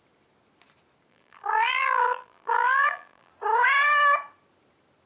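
Three cat meows played back by a cat-translator app through a phone's speaker, each between about half a second and a second long, with short gaps between them.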